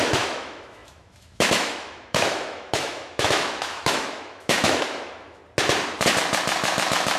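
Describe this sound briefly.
Blank gunfire, including a submachine gun.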